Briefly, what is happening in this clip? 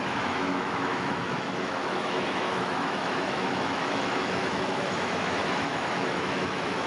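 Steady jet engine noise of an Airbus A321neo airliner taxiing past, heard from behind terminal window glass.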